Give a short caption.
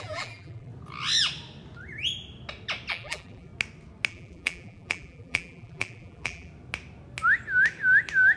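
Indian ringneck parakeets calling.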